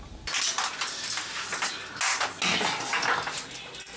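Close handling noises: rustling and small clicks and clatters as objects are moved about, with two sharp clacks a little after two seconds in.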